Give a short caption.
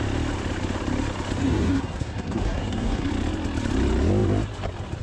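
Off-road dirt bike engine, heard close up from the rider's own bike, revving up and down again and again on the throttle as it picks its way over roots and mud.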